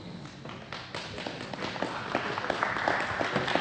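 Audience applauding, starting about a second in and building.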